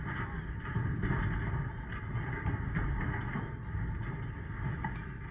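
Wind buffeting the microphone: a steady low rumble that rises and falls, with faint scattered clicks above it.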